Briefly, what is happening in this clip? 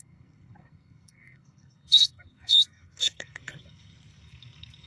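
Grey francolin (teetar) calling.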